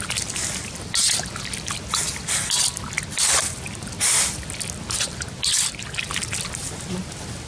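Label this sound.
water sloshing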